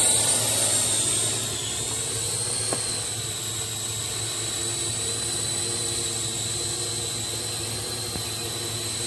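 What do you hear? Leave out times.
Parrot AR.Drone 2.0 quadcopter's electric motors and propellers whining as it lifts off.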